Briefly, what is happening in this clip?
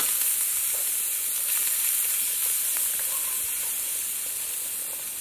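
A few light metal clinks of a ladle against the pot and bowl as soup is served.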